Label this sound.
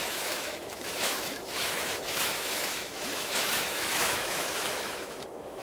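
wind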